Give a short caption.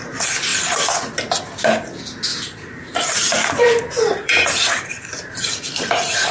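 A spoon stirring thick semolina cake batter in a stainless steel bowl, scraping and clinking against the metal sides in an uneven rhythm, with a couple of brief pauses. The batter is being stirred to work out the lumps.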